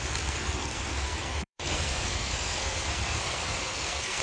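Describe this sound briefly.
Heavy rain pouring steadily onto wet paving, with strong wind buffeting the microphone as a low rumble.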